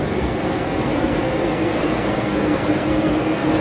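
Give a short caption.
MTR Island Line M-Train pulling out of a station and running through the tunnel, with a steady rumble of wheels on rail.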